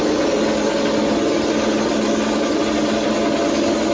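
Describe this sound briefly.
Suzuki MotoGP race bike being started with a starter roller at the rear wheel: a rising spin-up.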